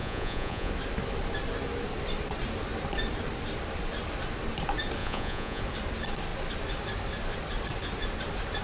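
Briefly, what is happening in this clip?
Scattered clicks of a computer mouse and keyboard, about eight sharp clicks spaced irregularly, over a faint steady high-pitched whine.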